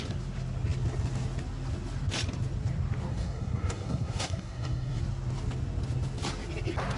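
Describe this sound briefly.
A steady low vehicle engine hum with scattered knocks and thumps from bags of mulch being unloaded off a flatbed truck.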